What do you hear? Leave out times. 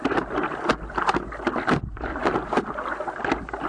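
Seawater rushing and splashing irregularly against a stand-up paddleboard riding and paddling through choppy surf, with wind rumbling on the board-mounted camera's microphone.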